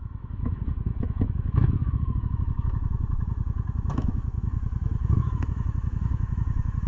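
Cruiser motorcycle engine idling with a steady low pulse while the bike stands still. A few short sharp clicks sound over it.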